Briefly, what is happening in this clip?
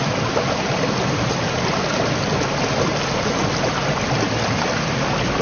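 Shallow mountain stream flowing over rocks and stones: a steady, even hiss of running water.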